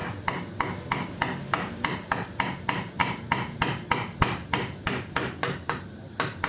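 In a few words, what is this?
hammer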